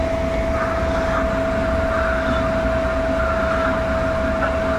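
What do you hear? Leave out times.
Steady room hum: one constant mid-pitched tone over an even low rumble, the sound of a machine running without change.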